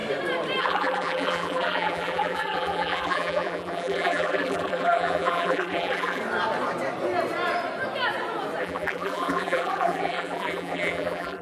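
Many voices talking and calling out at once in a large sports hall: the steady chatter of people around a judo mat.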